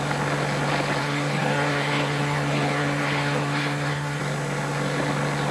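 Single-engine light plane in flight: the engine and propeller drone steadily over a hiss of rushing air.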